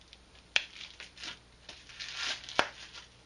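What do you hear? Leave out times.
Bubble wrap and cardboard packaging crinkling and rustling as it is pulled off a framed plaque.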